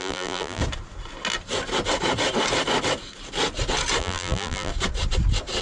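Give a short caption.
Handsaw cutting through an old wooden pole in steady back-and-forth strokes.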